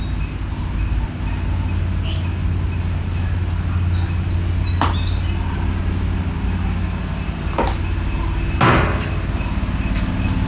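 A steady low hum with a few sharp clicks and knocks from metal forceps and a plastic bottle being handled on a stainless-steel table. The loudest knock comes about eight and a half seconds in. Faint high chirps come around three and a half seconds in and again near the end.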